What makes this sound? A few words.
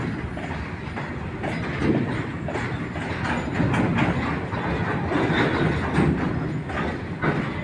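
freight train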